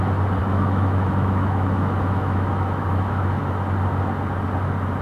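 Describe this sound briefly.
Steady road and engine noise of a car cruising at about 68 mph on a freeway, picked up inside the cabin by a dashcam: a low, even hum under a broad rumble.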